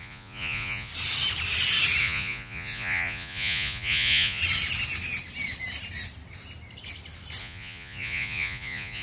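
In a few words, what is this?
songbird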